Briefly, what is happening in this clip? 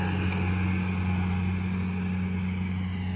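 Iseki NT540F tractor's diesel engine running steadily under load, pulling a rotary tiller through a flooded rice paddy. The steady hum grows gradually fainter as the tractor moves away.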